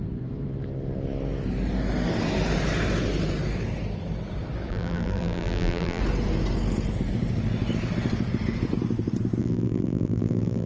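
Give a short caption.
Heavy vehicle engine running steadily.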